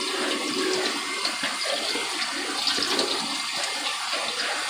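Kitchen tap running onto a cloth baseball cap held in a stainless-steel sink, a steady stream of water splashing through the fabric as the soap is rinsed out.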